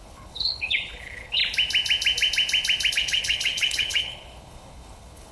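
Common nightingale singing one phrase: two short whistled notes, then a fast run of about twenty repeated, rattling notes, roughly seven a second, which stops a little after four seconds in.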